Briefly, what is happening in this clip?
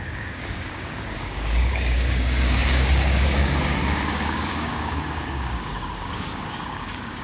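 A car drives past on a wet street, its tyres hissing on the wet paving over a low engine rumble.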